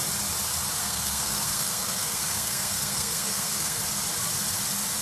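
Steam locomotive, a Midland 4F 0-6-0, standing with steam hissing steadily.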